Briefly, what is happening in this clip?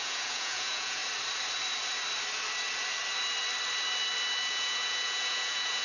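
Two clicks.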